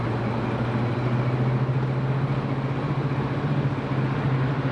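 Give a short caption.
Heritage British Rail diesel locomotive engine running under power with a loud, steady low drone.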